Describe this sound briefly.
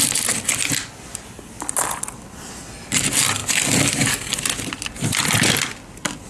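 Hands handling crinkling wrapping material.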